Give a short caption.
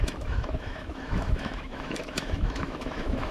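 Mountain bike ridden fast over a rough dirt trail: the bike clatters with many irregular sharp clicks and knocks over a steady low rumble.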